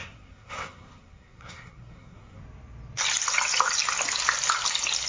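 A low hum with a few soft clicks, then, about three seconds in, a sudden loud crackling hiss of water boiling hard around spine gourds in a nonstick pan.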